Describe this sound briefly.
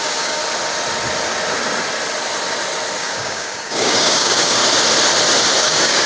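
STARQ ST2400U electric pressure washer running and its water jet spraying, rinsing foam and detergent off a scooter.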